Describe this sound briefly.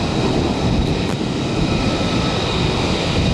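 F-35C Lightning II's jet engine running on the carrier deck as the jet taxis after an arrested landing: a loud, steady rush of jet noise with a high whine over it.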